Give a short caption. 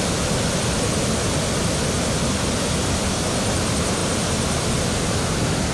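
Steady, loud rush of a swollen, muddy forest stream running in spate below a waterfall.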